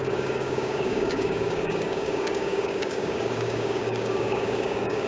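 A steady mechanical hum with faint scattered clicks as the band sawmill's blade-tensioning hydraulic jack is hand-pumped up to working pressure.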